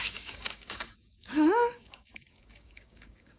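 Light rustling and crinkling as a pet hamster is picked up and handled, then one short rising vocal sound, like a questioning 'hm?', about one and a half seconds in.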